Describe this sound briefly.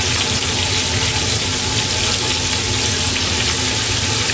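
Small fish deep-frying in a shallow pan of oil, a steady sizzle throughout as the pieces are lifted out with a wire-mesh skimmer. The sizzle has settled to the quieter sound that signals the fish is cooked through.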